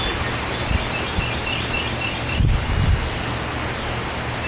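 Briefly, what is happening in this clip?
Steady high-pitched insect chirring.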